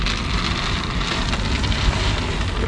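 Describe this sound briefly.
Cats crunching dry kibble: scattered small, crisp crunches over a steady low rumble.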